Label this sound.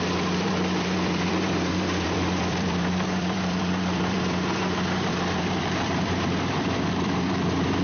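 combine harvester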